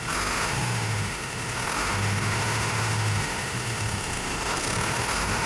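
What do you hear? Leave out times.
Tractor engine running with uneven surges, like revving under load.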